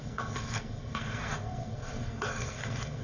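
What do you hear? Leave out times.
A metal spoon scraping and knocking against a stainless steel bowl while a soft yeast sponge is scooped out: a few faint scrapes and clicks.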